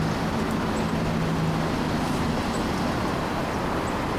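Steady low rumble and hiss of a slowly moving car, with a low hum that fades out about halfway through.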